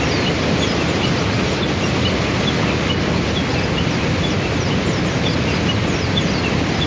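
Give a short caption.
Waterfall and river rapids rushing, a loud, steady roar of water. Many small bird chirps sound high over the water.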